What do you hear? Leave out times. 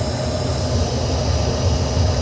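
Steady hiss of a DC TIG welding arc from an Everlast PowerTIG 210EXT set to about 110 amps, with argon shielding gas, welding steel.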